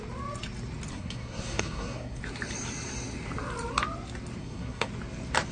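Kittens mewing faintly, several short high mews that rise and fall in pitch, with scattered soft clicks.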